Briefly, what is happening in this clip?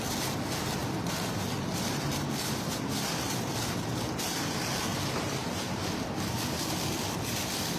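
Scattered rustling and knocking of things being handled close to the microphone, over a steady background hiss.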